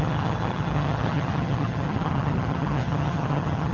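Steady city street background noise: a constant low rumble of traffic with no single event standing out.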